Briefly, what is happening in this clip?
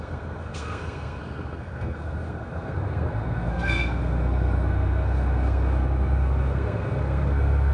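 Diesel engine of a KiHa 110 railcar droning steadily.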